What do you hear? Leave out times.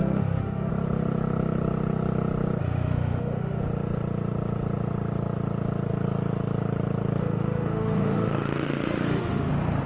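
Yamaha SR400's air-cooled single-cylinder four-stroke running under way through a Goods tapered-cone slip-on muffler.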